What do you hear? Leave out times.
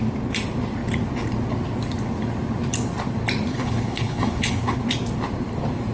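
Close-up chewing of mouthfuls of bibimbap rice and vegetables, with scattered short clicks of a spoon scraping and tapping a stainless steel bowl, over a steady low hum.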